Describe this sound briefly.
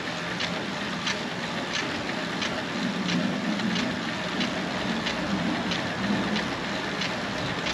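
Bicycle being pedalled on a direct-drive (wheel-off) turbo trainer.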